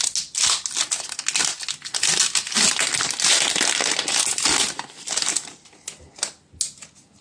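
Foil Pokémon booster pack wrapper crinkling and rustling as it is torn open by hand for about five seconds, followed by a few faint clicks.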